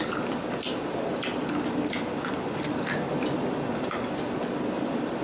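Close-miked chewing of a chocolate-covered strawberry, with short wet mouth clicks every half second or so.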